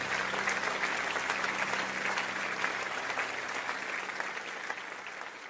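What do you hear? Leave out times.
Applause.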